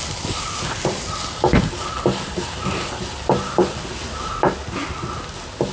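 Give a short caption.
Metal spatula stirring and scraping chopped onions being sautéed in hot oil in a pan, over a steady sizzle, with irregular sharp knocks of the spatula against the pan.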